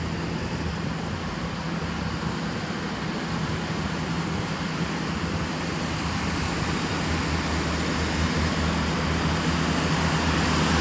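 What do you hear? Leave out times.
Diesel multiple unit running through the station.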